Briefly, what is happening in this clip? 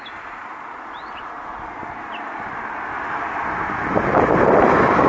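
A vehicle passing.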